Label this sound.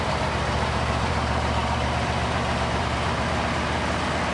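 motorcycle engine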